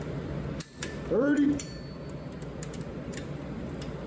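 Torque wrench on a 14 mm socket pulling a Honda D16 cylinder head bolt up to 30 ft-lb: one short squeaking creak about a second in as the bolt is drawn tight, with a few light metallic clicks of the wrench and socket.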